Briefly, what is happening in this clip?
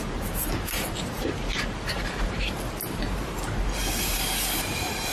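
Light clicks and taps of paper sheets and tools being handled.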